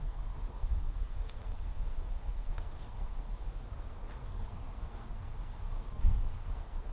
Dorridge, West Midlands, UK - Garden 13
3 minute recording of my back garden recorded on a Yamaha Pocketrak
Solihull, UK, 13 August